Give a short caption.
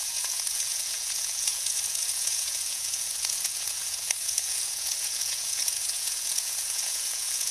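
Vegetables and bacon sizzling without oil in an aluminium tray over a charcoal shichirin: a steady high frying hiss with scattered small crackles and pops.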